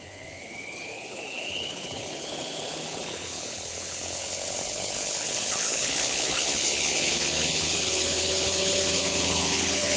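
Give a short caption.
Electric Goblin 500 RC helicopter with a Compass Atom 500 motor in flight.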